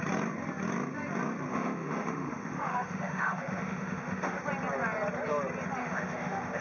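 Motorcycle engine idling with a steady low note that steps up slightly about four seconds in, with people talking over it.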